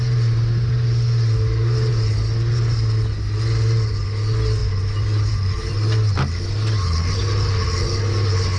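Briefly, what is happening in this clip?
A four-wheel-drive wagon driving on a sand track: its engine runs at a steady low drone with tyre and road noise, picked up from a camera mounted on the vehicle's side.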